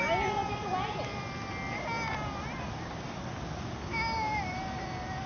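A child's voice calling out in long, drawn-out, high-pitched shouts: one held for about two and a half seconds at the start, slowly falling in pitch, and another starting near the end.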